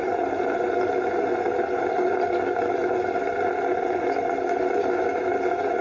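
Tap water running steadily from a bathroom faucet into a sink, a constant rushing hiss with a steady ringing tone.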